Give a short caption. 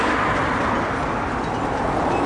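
Freight cars of a slow-moving BNSF mixed freight train, boxcars and tank cars, rolling past with steady wheel-on-rail noise. The noise swells now and then.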